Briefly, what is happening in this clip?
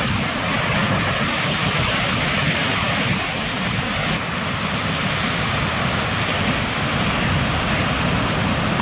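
Atlantic surf.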